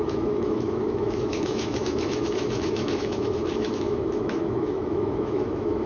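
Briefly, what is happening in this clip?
A steady mechanical hum runs throughout.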